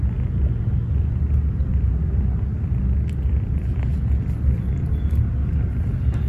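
Persian kitten purring: a steady low rumble.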